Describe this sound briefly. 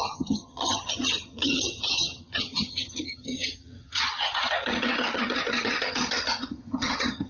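Two metal spatulas chopping and scraping frozen sports-drink ice on a steel cold plate for rolled ice cream: rapid clacks of the blades on the plate with longer scraping runs in between.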